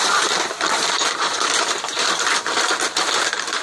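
A brown paper carrier bag rustling and crinkling as it is lifted out and handled, with small sharp crackles throughout, loudest right at the start.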